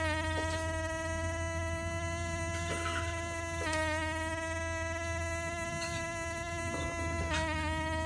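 Steady buzz of a bee's wings while a pair is mating, one even drone that wavers briefly in pitch near the start, about three and a half seconds in and about seven and a half seconds in.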